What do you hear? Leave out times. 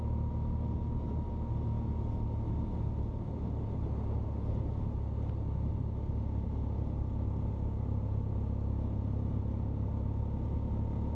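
BMW R1200 GS Adventure's boxer-twin engine running at a steady cruise, heard from on board with heavy wind rumble and a steady high whine above the engine note.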